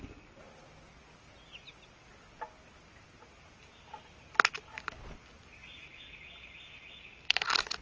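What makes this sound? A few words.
bird feeder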